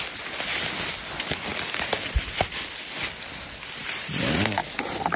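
Footsteps pushing through tall dry grass and brush, with steady rustling and scattered sharp twig snaps, the loudest snap about two and a half seconds in.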